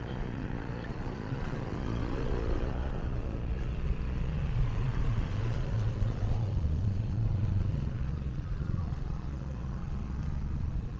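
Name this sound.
vehicle engine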